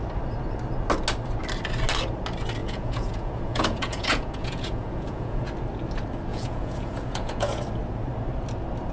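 Stiff paper template strips being cut with a utility knife and handled: crackling, papery clicks in bursts about a second in and again around four seconds, with lighter rustles later.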